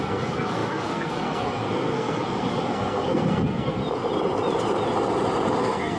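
MAN four-axle dump truck driving over a gravel yard: a steady engine and tyre rumble that grows slowly louder as the truck approaches, with faint bird chirps.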